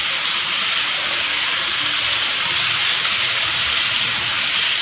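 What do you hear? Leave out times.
N-scale model passenger train rolling on track.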